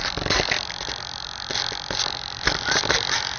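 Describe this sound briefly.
Handling noise on a foam RC model airplane heard through its onboard action camera: scattered clicks, taps and rustles as the airframe is moved and tilted by hand, over a faint steady hum.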